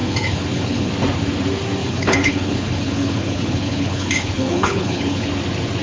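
Marinated chicken pieces sizzling steadily in hot oil in a frying pan, with a few light clinks every second or two.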